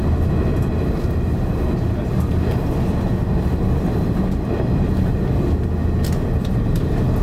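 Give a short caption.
JR West 485 series electric train running at speed, heard from inside the driver's cab: a steady low rumble of the wheels and running gear on the rails, with a few faint clicks.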